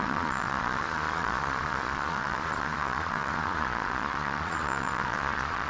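Steady outdoor background noise, an even hiss with some low rumble, with a few faint, brief high chirps.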